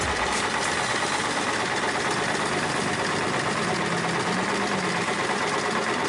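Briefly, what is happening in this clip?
Riccar 987 portable electric sewing machine running steadily while stitching a decorative pattern, its needle mechanism making a fast, regular ticking.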